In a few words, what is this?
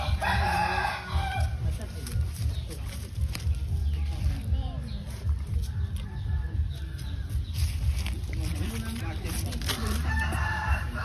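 rooster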